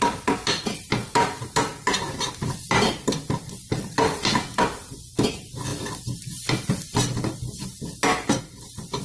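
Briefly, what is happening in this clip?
Metal spoon scraping and clinking against a stainless steel frying pan as shallots and powdered spices are stirred in hot oil, with a faint sizzle underneath.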